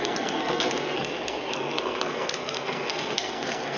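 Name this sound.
hair dryer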